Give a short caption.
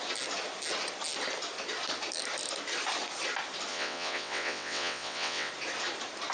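Irregular small clicks and taps of metal watch parts as fingers handle and press on a Poljot Signal alarm-watch movement in a movement holder.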